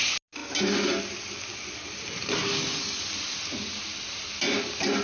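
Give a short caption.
Potato and soya-chunk curry sizzling in a pan while a spoon stirs it, with occasional knocks of the spoon against the pan.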